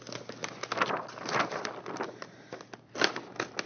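Paper backing sheet being peeled off a large vinyl decal and handled, crinkling and rustling unevenly, loudest about three seconds in.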